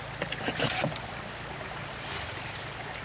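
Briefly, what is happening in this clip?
Light clicks and taps of thin bamboo strips being handled and tied into a lattice, with a few sharper clicks among them.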